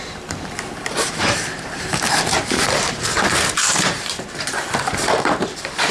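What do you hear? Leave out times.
Cardboard shipping box being opened by hand.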